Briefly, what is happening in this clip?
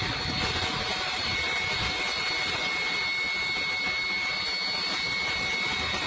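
Electric motor of a banku-cooking machine running steadily as its paddle stirs thick banku dough in a large aluminium pot: a loud, even machine noise with a steady high whine, unchanging throughout.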